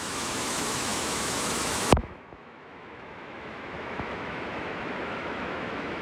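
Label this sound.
water spray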